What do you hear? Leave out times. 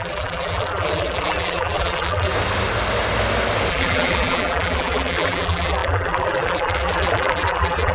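Heavy diesel vehicles running and passing, a low engine rumble with road or rail noise.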